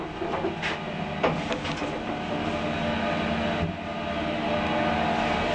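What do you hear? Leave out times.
An old Express electric lift running.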